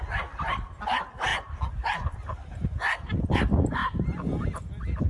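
Small dog barking and yipping excitedly, many short barks in quick succession over a steady low rumble.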